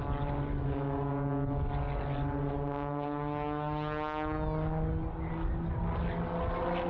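A piston-engine aerobatic propeller plane's engine and propeller drone loudly and steadily, the pitch shifting partway through as it climbs and dives.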